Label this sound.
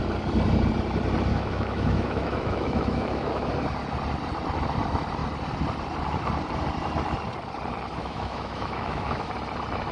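vehicle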